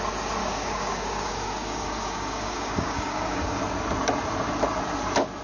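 Mercedes-Benz E500's 5.0-litre V8 idling steadily. A few light clicks come through, then a single sharp knock about five seconds in.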